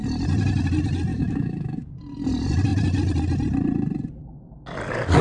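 A sound-designed Baryonyx call built from animal recordings that include a pelican's. Two long, low calls of about two seconds each, then a sudden, louder call near the end.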